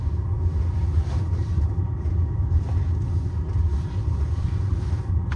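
A steady low rumble with no change in pitch, and a faint click about five and a half seconds in.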